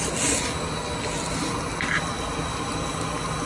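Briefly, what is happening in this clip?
Small kitchen knife slicing raw chicken on a wooden cutting board: quiet soft slicing and scraping.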